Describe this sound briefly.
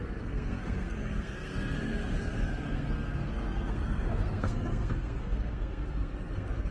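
City street ambience: a steady wash of road traffic noise with a strong low rumble throughout.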